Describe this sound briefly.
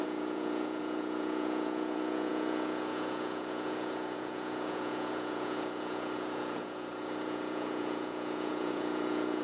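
Vehicle engine running steadily while driving, a constant hum with road noise.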